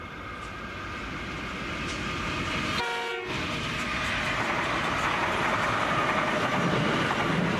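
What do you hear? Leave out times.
Long freight train of container and steel wagons rolling past at speed.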